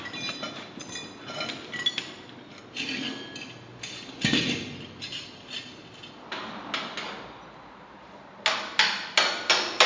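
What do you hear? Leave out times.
Hammer striking steel on a scrap-metal sculpture. Light, irregular taps come first.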